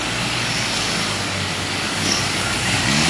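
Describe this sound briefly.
Street traffic passing close by: engines of cars, motorcycles and a jeepney running steadily.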